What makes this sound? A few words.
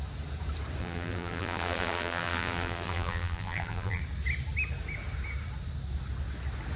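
sea waves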